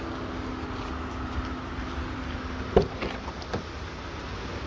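A Cadillac limousine's rear door latch clicks open with one sharp click about three seconds in, followed by a couple of lighter clicks as the door swings. A steady low rumble runs underneath.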